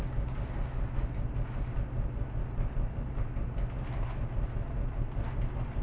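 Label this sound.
plastic bag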